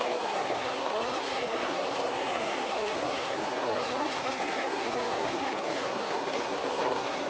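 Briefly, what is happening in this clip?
Tokyu 2020 series electric commuter train passing close by, a loud steady rush of wheels on rail with a clatter as the cars roll over the rail joints.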